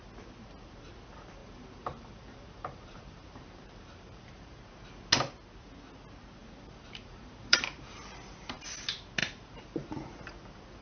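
Scattered clicks and taps of small hand tools, a soldering iron and hemostat clamp, handled against a circuit board and workbench during soldering. Two sharp clicks stand out a few seconds apart, followed by a brief hiss and a few lighter taps.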